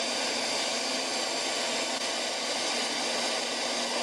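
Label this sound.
woodworking tools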